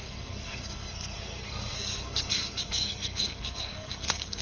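Light handling sounds of trading cards and packs: soft rustling and irregular light clicks that pick up about two seconds in, with one sharper click near the end, over a low steady hum.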